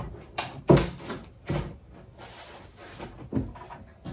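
A few short clunks and knocks of hard objects being handled and set down, the loudest about a second in.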